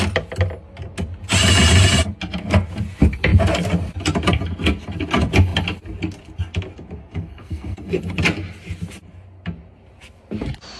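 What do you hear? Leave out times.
Flexible metal armored cable rattling and scraping as it is fed through a hole in a cabinet and handled.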